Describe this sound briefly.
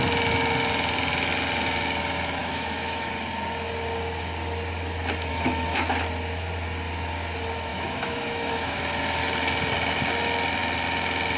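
Hitachi Zaxis 48U mini excavator working, its four-cylinder Yanmar 4TNV88 diesel running steadily under hydraulic load as the arm digs, with a faint on-and-off whine. A few sharp knocks come through.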